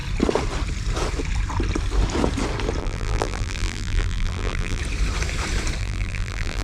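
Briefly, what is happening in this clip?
Water trickling and running steadily over a low rumble, with scattered light knocks here and there.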